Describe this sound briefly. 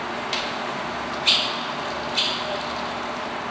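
Barn swallows giving short, high chirps.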